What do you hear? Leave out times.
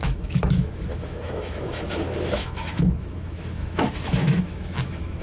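Trading card in a hard plastic holder and a cardboard card box with its foam insert being handled: a run of irregular taps and knocks with rustling between them.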